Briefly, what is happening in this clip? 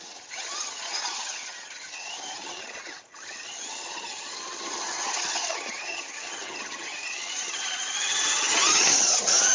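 Remote-control car's motor whining, its pitch rising and falling with the throttle.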